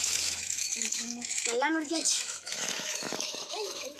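A child's voice speaking in short bursts over a steady background hiss.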